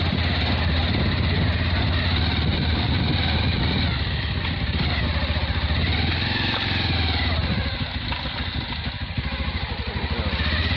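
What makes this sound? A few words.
motorcycle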